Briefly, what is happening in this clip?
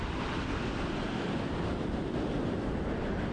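Steady rumbling wind noise on the microphone mixed with surf washing on the beach.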